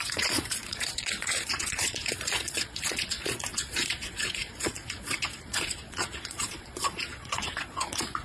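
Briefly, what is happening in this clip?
Leopard cub eating raw meat: chewing and licking, with many sharp clicks and crunches of biting.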